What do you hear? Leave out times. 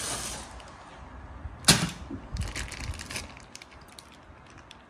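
Clicks and rustles of a takeaway bowl being handled.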